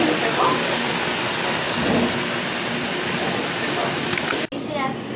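Beefsteak polypore slices frying in butter in a cast-iron skillet: a steady sizzle, with faint voices in the background. It cuts off suddenly about four seconds in.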